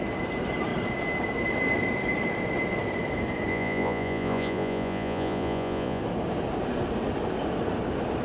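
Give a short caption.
Train wheels squealing.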